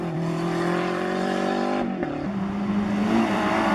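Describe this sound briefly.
Rally-prepared hatchback engines, Peugeot 205s among them, revving hard through tight hillclimb corners. The pitch climbs and drops over and over with lifts and gear changes, with some tyre squeal. The sound cuts abruptly several times from one car to the next.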